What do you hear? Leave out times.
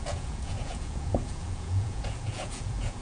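Sharpie fine-point marker writing on paper: a run of short, faint strokes and taps of the felt tip as words are written.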